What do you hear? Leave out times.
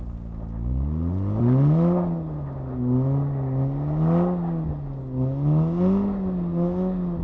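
2018 VW Golf R's turbocharged 2.0-litre four-cylinder engine, fitted with a cold air intake and resonator delete, heard from inside the cabin.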